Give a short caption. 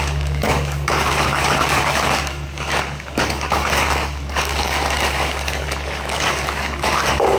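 A plastic zip-top bag of chicken in a yogurt marinade crinkling and rustling as it is handled, squeezed and pressed on a countertop.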